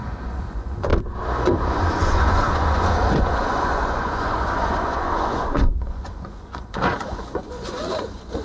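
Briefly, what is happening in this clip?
Car door clicking open and a person climbing into the driver's seat against a steady outdoor rumble.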